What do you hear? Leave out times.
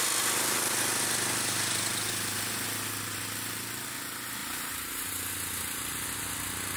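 Rammy tow-behind ATV brush cutter mowing tall grass, its engine and the ATV's running steadily at an even pitch. The sound grows fainter late on.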